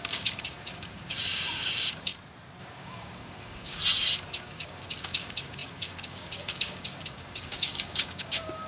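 Great bowerbirds giving harsh, rasping hiss-like calls: three times, about a second in, about three and a half seconds in and near the end, among a scatter of sharp clicks and ticks.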